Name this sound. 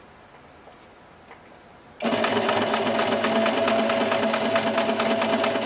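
sewing machine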